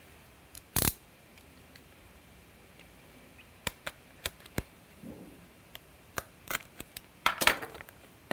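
A small cardboard phone-case box being opened: a pen-style blade slitting its seal stickers, then the box being handled and pulled apart. It makes scattered clicks, taps and light scrapes, with the loudest knock about half a second in and a cluster of clicks near the end.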